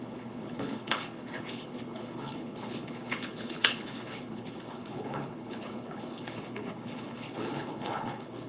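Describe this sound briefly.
Cardstock being folded by hand along its score lines and pressed flat against a scoring board: irregular light crackles and taps of stiff paper.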